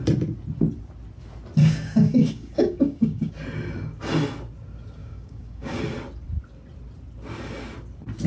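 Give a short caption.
A man splashing and thrashing in a bathtub full of bubble foam.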